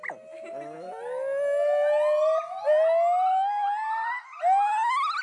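Male white-cheeked gibbon singing: pure whistled notes that climb slowly and steadily in pitch for several seconds, breaking into shorter, quicker rising notes with a wavering pitch near the end.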